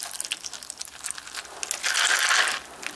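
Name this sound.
milk pouring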